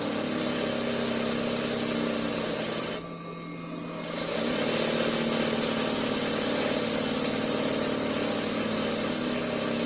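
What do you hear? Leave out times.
RANEW 130 zigzag sewing machine running at speed for free-motion embroidery, a steady mechanical hum.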